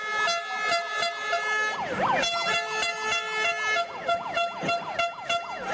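Protest noise: a siren sweeping up and down several times a second over steady horn-like tones, with a quick regular beat. A wider, slower sweep of the siren comes about two seconds in and again near the end.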